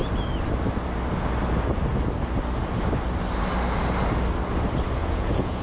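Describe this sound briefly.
Wind buffeting the microphone over the steady low hum of a sportfishing boat's engine.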